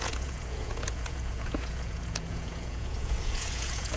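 Fish frying in hot grease: a steady sizzle with scattered crackling pops.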